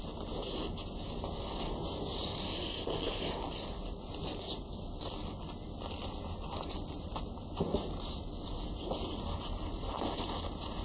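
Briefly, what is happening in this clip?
Satin gift ribbon rustling and swishing as hands fold, loop and pull it into a bow.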